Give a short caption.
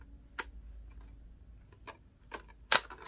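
Scattered clicks and taps of a packaged set of removable wall stickers being handled.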